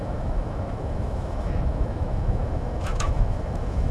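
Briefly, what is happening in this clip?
Wind rumbling on a chest-mounted camera microphone, a steady low noise, with a few brief clicks and ticks from the casting and retrieve of a baitcasting rod and reel.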